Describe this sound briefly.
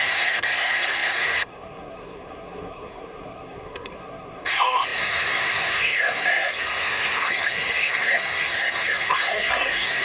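Radio scanner hissing with harsh static that switches on and off abruptly.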